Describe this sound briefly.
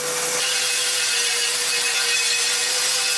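Electric angle grinders running and grinding steel welds and plate, with a steady high motor whine and a harsh rasping hiss. The sound jumps between several grinding passes.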